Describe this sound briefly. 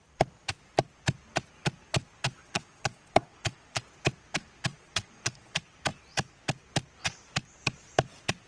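Wooden pestle pounding chillies, garlic and salt in a wooden mortar.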